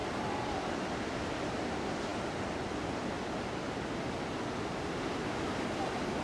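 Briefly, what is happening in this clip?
Breaking ocean surf.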